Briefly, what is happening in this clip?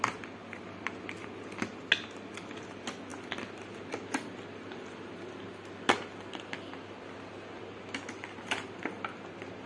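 Irregular clicks and crinkles from handling a plastic Ben 10 toy watch and its clear plastic bag.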